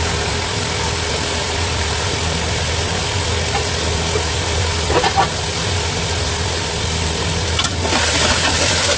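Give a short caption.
A metal slotted spoon stirring beef and masala in an aluminium pot, scraping the metal in repeated bursts, with a gentle sizzle of the frying masala over a steady background hum.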